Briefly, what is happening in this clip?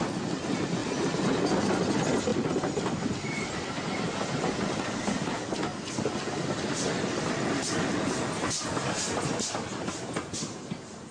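A train's carriages rolling past close by, with the wheels clattering over the rail joints.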